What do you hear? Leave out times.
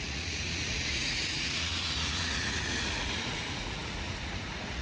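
Street traffic on a snowy city street: a steady background rush.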